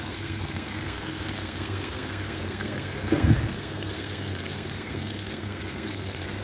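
Sardines shallow-frying in coconut oil in a pan: a steady sizzle with faint crackling. A brief louder sound comes about halfway through.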